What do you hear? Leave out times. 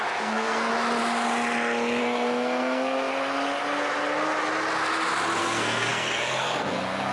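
A car driven fast approaching and passing close by.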